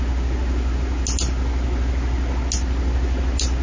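A computer mouse clicking: two quick clicks about one and a half seconds in, then single clicks near the end, over a faint, steady low hum.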